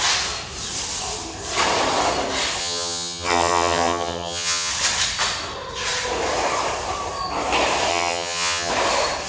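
Hand sanding on a wall beside a door frame: a run of rubbing strokes, each about a second long, with short gaps between them.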